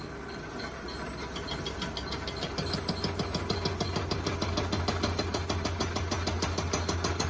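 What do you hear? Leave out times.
Metalworking machines running.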